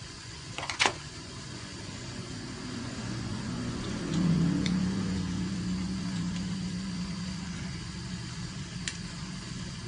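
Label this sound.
vehicle engine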